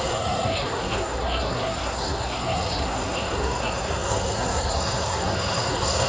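Outdoor field ambience: a steady low background noise with scattered short, high chirps, and a faint thin high whine that comes in about two-thirds of the way through.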